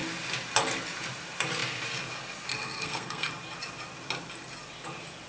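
Hot oil sizzling faintly around fried murukku while a metal slotted spoon scrapes and knocks against a non-stick wok, with a string of sharp clicks, as the finished murukku are scooped out of the oil.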